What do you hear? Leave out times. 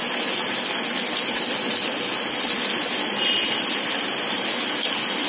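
Hot oil sizzling steadily as a batch of vegetable Manchurian balls deep-fries in a wok-style pan.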